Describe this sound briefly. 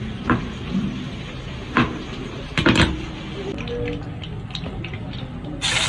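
Chef's knife cutting tomatoes on a cutting board.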